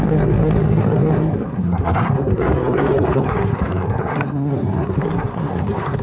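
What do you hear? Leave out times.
Motorcycle engine running on the move, its note rising and falling as the throttle changes, with road and wind noise.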